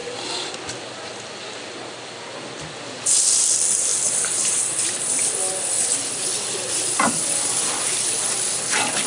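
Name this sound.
water spray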